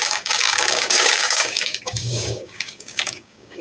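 Paper baking-powder sachet crinkling as it is shaken out and crumpled: a fast run of faint small crackles over the first two seconds or so that dies away.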